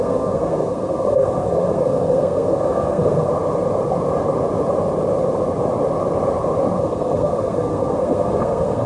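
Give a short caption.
Underwater swimming-pool ambience.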